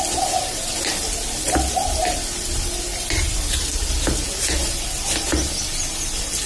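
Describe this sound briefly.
Kitchen knife chopping a tomato on a wooden chopping board: irregular sharp knocks of the blade on the wood, about a dozen, over a faint steady sizzle of frying oil.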